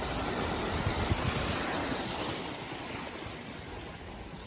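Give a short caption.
Vehicles driving through deep water.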